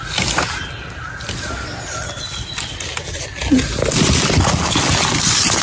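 Dry fallen leaves rustling and crackling on the forest floor as mushrooms are cut and picked by hand. Faint with a few light clicks at first, then louder, busier rustling from a little past halfway.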